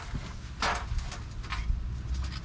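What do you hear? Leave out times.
Handling noises as a rubber transmission cooler hose is moved into place.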